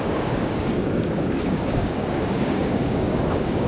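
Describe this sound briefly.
Sea surf breaking and washing over a rocky shore, a steady rushing noise, with wind buffeting the microphone.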